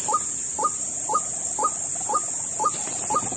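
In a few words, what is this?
waterhen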